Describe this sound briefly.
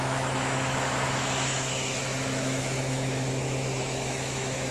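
City street traffic.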